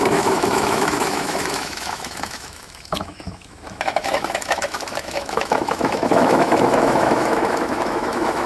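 Many hollow plastic ball-pit balls pour out of a plastic tub and bounce on a tarp-covered floor, a dense rattling clatter. It drops to a short lull about three seconds in, then a second pour starts.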